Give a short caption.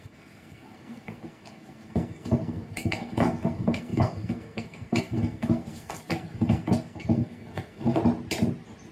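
Steel tyre levers prying a knobby tyre off a rusty spoked motorcycle rim.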